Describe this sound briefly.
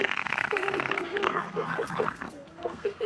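Wild animal vocalizations: a long run of short calls that waver up and down in pitch, mixed with rough, noisy sounds.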